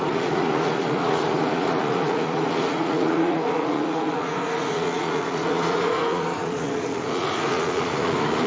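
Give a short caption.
A field of 305 sprint cars racing on a dirt oval, their small-block V8 engines running hard. Several engine notes overlap, rising and falling as the cars go through the turns.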